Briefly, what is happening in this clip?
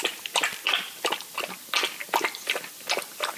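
Puppy eating dry kibble from a bowl.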